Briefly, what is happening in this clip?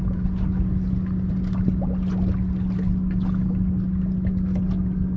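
Steady electric hum of a Minn Kota Terrova trolling motor holding the boat in place on spot-lock, with wind rumbling on the microphone and a few faint ticks.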